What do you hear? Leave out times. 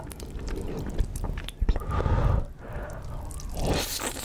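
Close-miked eating of saucy, spicy stir-fried instant noodles: wet chewing, smacking and slurping mouth sounds with small clicks throughout.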